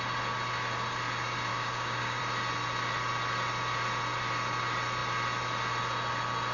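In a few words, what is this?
lathe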